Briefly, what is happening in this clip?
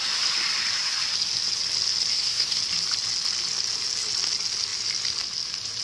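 Masala-coated fish pieces shallow-frying in hot oil, a steady sizzle, with a spatula turning the pieces over in the pan.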